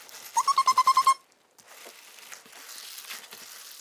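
A squeezed rubber balloon ball packed with glue-soaked water beads: its rubber skin gives a quick stuttering squeak under the fingers about half a second in. Then comes a steady crackling, squelching rustle as the beads shift inside.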